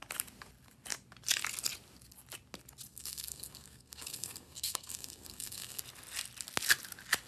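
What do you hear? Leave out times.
Glossy slime being peeled off a plastic tray and handled.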